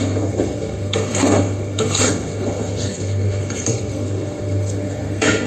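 Spatula stirring grated carrots in a steel kadhai, scraping and knocking against the pan a few times, with a cluster of knocks near the end as it is set down in the pan. A steady low hum runs underneath.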